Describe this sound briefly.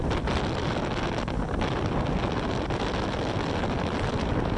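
Steady rush of wind buffeting the microphone over the road and engine noise of a follow vehicle driving behind a cyclist.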